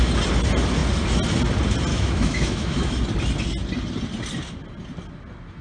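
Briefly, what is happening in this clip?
Freight train of tank wagons rolling past, a steady rumble of wheels on the rails with a few sharp clicks over the rail joints.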